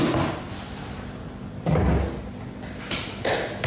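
Light knocks and clatters of kitchen items being handled, with one dull thump about two seconds in.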